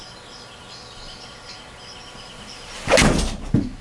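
An Adams MB Pro Black 6-iron striking a golf ball off a hitting mat into a simulator impact screen: one sharp, loud smack about three seconds in, followed by a smaller knock.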